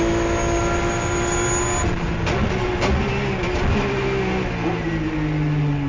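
Onboard sound of a Porsche 911 GT3 Cup car's flat-six at full throttle in top gear. It then brakes hard and shifts down through the gears, with a run of sharp cracks from the downshifts. The engine note falls as the car slows for a corner.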